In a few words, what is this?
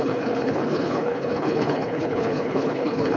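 drill press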